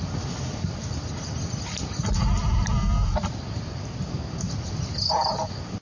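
Steady insect chirring, a few sharp crackles from the wood fire, and a short pitched animal call about two seconds in, with another near the end.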